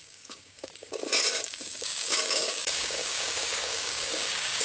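Papaya cubes dropped into hot mustard oil in an aluminium kadai: a few light taps and drops, then about a second in a loud sizzle starts and carries on steadily as the pieces fry and are stirred with a spatula.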